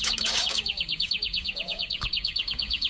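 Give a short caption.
A small animal's high, rapid trill.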